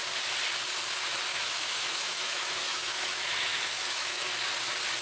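Beef in brown sauce sizzling steadily in a hot wok, a constant frying hiss as it is stir-fried.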